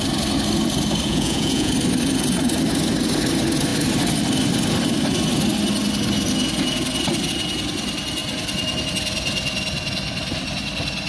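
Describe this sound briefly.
Class 31 diesel-electric locomotive running light engine.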